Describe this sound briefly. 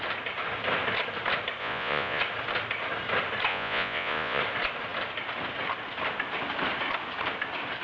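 Power loom weaving tweed, running at speed: a dense, steady mechanical clatter of rapid clicks and knocks.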